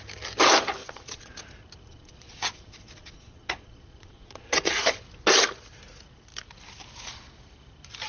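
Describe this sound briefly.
Hand and brick trowel packing and scraping wet rapid-set mortar onto rough concrete, in a run of short, irregular scrapes.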